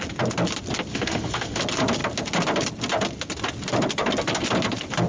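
Hailstones pelting a moving car's windshield and body, heard from inside the cabin: a dense, continuous clatter of hard hits.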